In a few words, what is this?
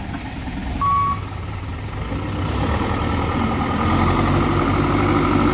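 backhoe loader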